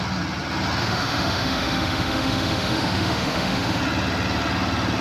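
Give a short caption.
Mahindra tractor diesel engines working hard under load as one tractor tows a stuck tractor out by chain.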